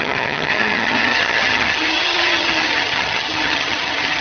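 NutriBullet blender switching on and blending roasted butternut squash and cream into a purée. The motor's whine climbs in pitch over the first two seconds, then holds steady as the mixture turns smooth.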